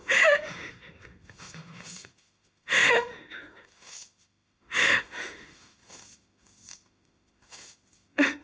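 Sulphur-crested cockatoo biting into watermelon rind with its beak: a few sharp crunches a couple of seconds apart, with softer nibbling between.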